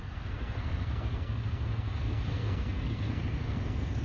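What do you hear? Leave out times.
Quad bike engines running as the ATVs ride along a street.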